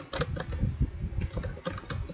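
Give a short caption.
Typing on a computer keyboard: quick, irregular keystrokes that go on steadily, with a few short pauses.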